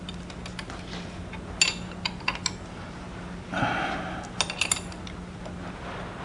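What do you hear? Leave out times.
Scattered light metal clinks and taps as parts and tools are handled on the lathe.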